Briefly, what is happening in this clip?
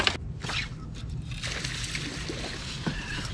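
Bass boat sitting on the water.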